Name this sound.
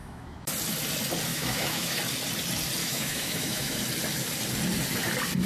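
water tap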